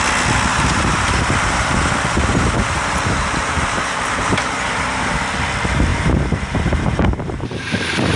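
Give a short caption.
John Deere 245 compact tractor's three-cylinder diesel engine running while its front loader pushes snow.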